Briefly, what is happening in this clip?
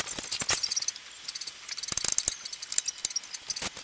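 Light irregular clicks, ticks and clatter of bar clamps and wooden strips being handled and set.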